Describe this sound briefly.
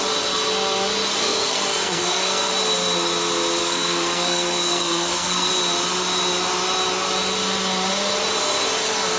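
Bagless upright vacuum cleaner running steadily while being pushed back and forth over carpet, its motor pitch wavering with the strokes.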